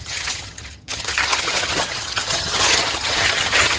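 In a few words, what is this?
plastic bags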